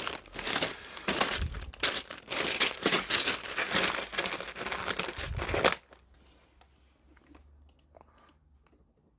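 Plastic bag of LEGO pieces crinkling and rustling as it is handled over a plastic tub, stopping suddenly about two-thirds of the way through. Faint clicks of laptop keys follow.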